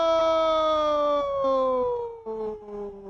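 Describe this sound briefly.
A Brazilian TV commentator's drawn-out "goooool" shout announcing a goal.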